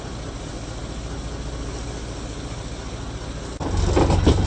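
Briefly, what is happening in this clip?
Small fishing boat's engine running.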